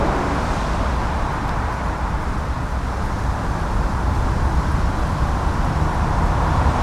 Newcastle upon Tyne, UK - Underpass from Exhibition Park below A167
Recording made in underpass from Exhibition Park below A167. Sound of cars traveling along road above. Rainy August night around 10pm.
10 August 2016, 22:00